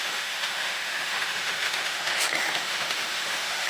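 Steady rain on a car's roof and windows, heard from inside the car, with a few faint ticks about halfway through.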